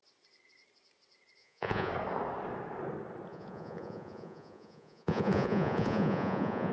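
100mm aerial firework shell: a sharp launch bang from the mortar about one and a half seconds in that echoes away, then a second, louder bang about three and a half seconds later as the shell bursts into its peony and keeps rumbling and echoing. Crickets chirp faintly before the launch.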